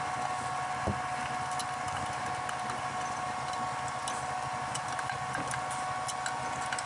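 Scattered small clicks and taps of hands handling fittings on a Homelite engine-driven water pump, over a steady faint hum with two held tones; one low knock comes about a second in and a sharper click about five seconds in.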